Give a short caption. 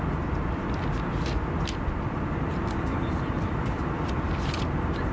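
Steady cabin rumble inside an Airbus A321-231 airliner, the noise of its IAE V2500 engines and the air around the fuselage.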